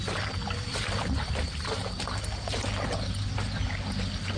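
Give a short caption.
Leaves and stems rustling and crackling, with footsteps, as people push through dense field plants, over a steady high insect drone.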